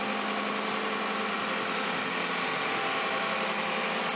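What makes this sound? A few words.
backhoe loader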